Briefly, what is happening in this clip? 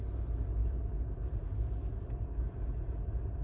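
Interior of an Amtrak Superliner sleeping car on the move: a steady low rumble of the running train, with a few sharp clicks and knocks from the car's fittings.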